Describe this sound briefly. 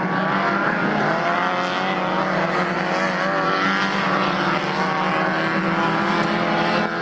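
Several Fiat race car engines running hard together, their pitches rising and falling over one another as the cars race past on a dirt circuit.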